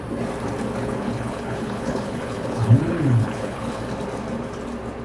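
Fish paksiw simmering in vinegar and water in a pan, a steady bubbling hiss, as the pan's glass lid is lifted off. A brief hum that rises and falls in pitch about two and a half seconds in.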